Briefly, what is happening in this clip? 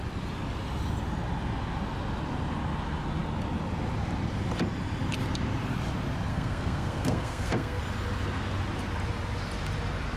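2015 Ford Explorer's 3.5-litre V6 idling steadily, a low even rumble, with a few short clicks and knocks scattered through.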